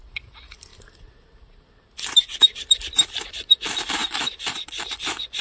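A knife spine scraped hard down a ferrocerium rod, throwing sparks onto tinder: a quick series of sharp, high-pitched rasping strokes starting about two seconds in, a few single strikes and then faster scraping.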